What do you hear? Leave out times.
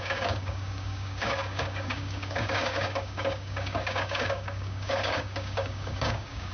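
Heavy earthmoving machine's diesel engine running steadily.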